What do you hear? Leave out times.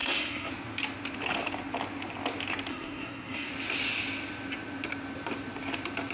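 Irregular clicks, taps and rustles of hands handling a projector's plastic housing and main circuit board, pressing and lifting the board and working its ribbon-cable connectors.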